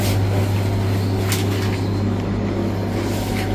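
A steady low hum, with two faint clicks about half a second and one and a half seconds in.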